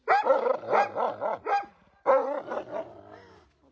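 A Central Asian Shepherd Dog (alabai) vocalizing loudly at the camera, hollering in two long bouts that waver up and down in pitch.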